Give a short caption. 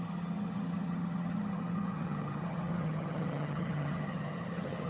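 Heavy diesel trucks passing on a winding highway.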